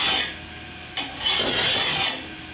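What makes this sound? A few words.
file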